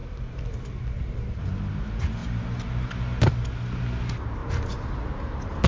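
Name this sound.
traffic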